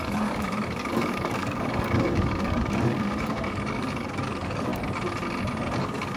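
Pedal-powered cycle monorail car running along its elevated rail: a steady mechanical rolling noise with a faint, even high whine and light ticking.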